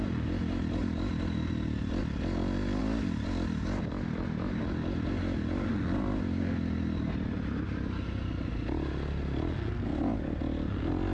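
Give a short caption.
KTM four-stroke single-cylinder motocross bike ridden hard over a dirt supercross track, the engine revving up and down as the throttle is worked through the jumps, heard up close from a camera on the bike.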